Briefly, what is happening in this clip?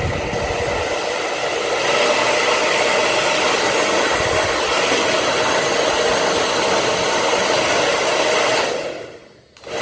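Taiff 2100-watt hair dryer running with a steady whir.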